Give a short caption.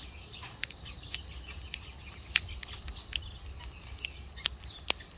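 Weaver birds pecking at crushed maize on a stone ledge: many sharp, irregular clicks of beaks striking the grain.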